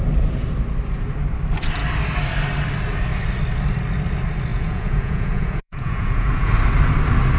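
Steady road and engine rumble of a Hyundai car cruising on a highway, heard from inside the cabin. The sound changes character about one and a half seconds in, cuts out for an instant near six seconds, and runs a little louder toward the end.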